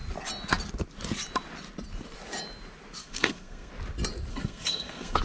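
Metal tree-stand ladder sections clinking and knocking as they are handled against a tree trunk, with an irregular string of sharp metallic clicks, a few ringing briefly.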